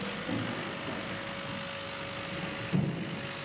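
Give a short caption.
CO2 laser cutting machine running, with its exhaust fan drawing off the cutting smoke: a steady mechanical hum carrying a faint steady tone.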